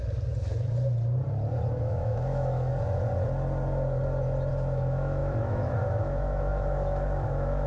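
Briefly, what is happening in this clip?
Off-road vehicle engine running steadily as it drives a dirt trail, the drone shifting a little in pitch with throttle. Heard up close through a camera mounted on the vehicle.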